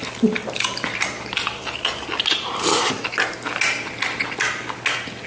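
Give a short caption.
A person slurping noodles in several long, noisy sucks, with wet chewing and lip-smacking clicks in between.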